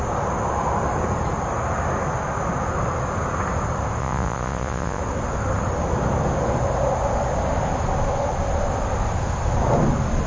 Taitung Forest Park, Taiwan - In the park
Birds singing, Fighter flight traveling through, The distant sound of traffic, Zoom H6 M/S
Taitung County, Taiwan